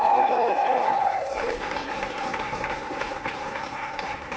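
A group of people cheering with a long shout, held for about a second and a half before it drops away, then clapping and applauding.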